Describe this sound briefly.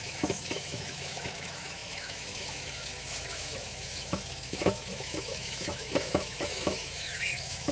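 Water from a garden-hose tank flush wand spraying inside an RV water heater tank and gushing out of the drain opening, a steady hiss broken by irregular sharp clicks and splashes. The flush is washing built-up calcium, lime and old anode-rod debris out of the tank.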